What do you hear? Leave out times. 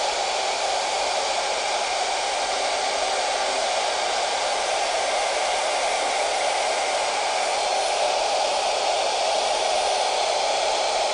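Shaper Origin handheld CNC router running with its dust extraction: a steady rushing hiss with no clear pitch, holding the same level throughout while the router works through a cut pass.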